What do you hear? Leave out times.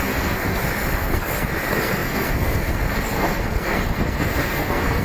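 Steady, loud running noise of trains at speed on parallel tracks: steel wheels rolling on rails, heard from an open window of a moving passenger coach with a double-stack container freight train running alongside.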